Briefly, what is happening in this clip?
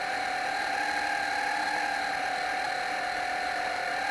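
Motor of the radio-controlled model boat Pilot 24 running at a steady high whine that wavers slightly in pitch as it cruises.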